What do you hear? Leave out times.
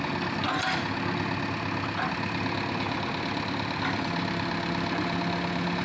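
Case 580G backhoe's diesel engine running at steady revs while pulling a stuck lorry, with a few sharp knocks over it.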